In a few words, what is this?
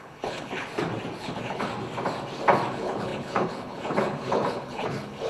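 chalkboard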